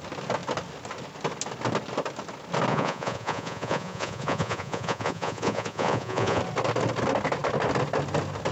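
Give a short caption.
Rain pattering on a 1985 Cadillac Cimarron, heard from inside the car.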